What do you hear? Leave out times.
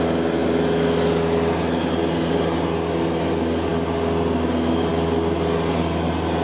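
Cessna 172's piston engine and propeller droning steadily in the cabin, with a constant low hum under a rushing noise, as the plane climbs after takeoff.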